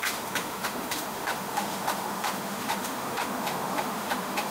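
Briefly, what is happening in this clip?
Hybrid hens pecking grain.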